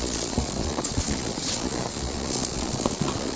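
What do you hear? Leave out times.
Horses' hooves walking on a rocky dirt trail: an irregular clip-clop of knocks.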